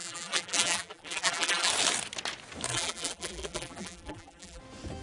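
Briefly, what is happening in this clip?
Paper masking sheets being pulled off from around a freshly painted caravan vent grille.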